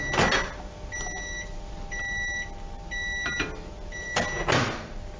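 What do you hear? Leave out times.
Microwave oven finishing its cycle.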